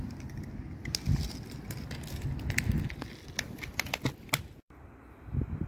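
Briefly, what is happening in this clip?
Cats crunching dry kibble: many sharp crackling crunches over low rumbling bumps on the microphone.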